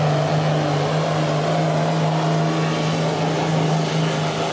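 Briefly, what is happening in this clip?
Modified diesel pulling tractor's engine at full throttle under heavy load as it drags a weight-transfer sled.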